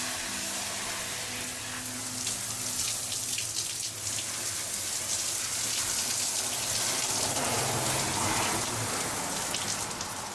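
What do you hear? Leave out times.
Garden hose spray nozzle hissing as it sprays water onto a moss-lined hanging planter and its leaves.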